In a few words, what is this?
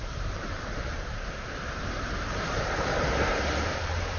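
ocean waves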